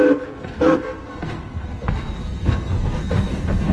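Steam locomotive whistle sounding two blasts, a longer one then a short one about a second later, followed by the engine's steady chuffing and rail noise as it moves off.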